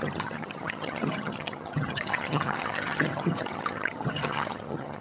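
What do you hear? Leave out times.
Small waves lapping against a moored boat's hull in soft, irregular knocks, with a few sharp clicks.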